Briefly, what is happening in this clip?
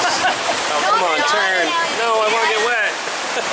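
Churning white water rushing and splashing around a river-rapids ride raft, a steady hiss throughout. Riders' voices call out over the water.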